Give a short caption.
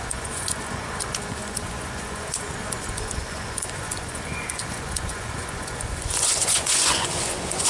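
Kitchen knife chopping a lettuce on a wooden cutting board.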